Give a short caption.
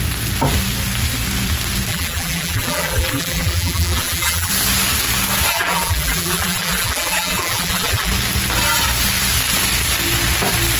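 Shredded cabbage sizzling on a Blackstone flat-top griddle.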